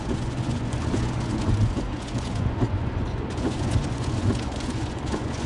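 Steady road noise inside a moving car on a wet highway: a low hum of engine and tyres, with many small irregular ticks of rain hitting the windshield.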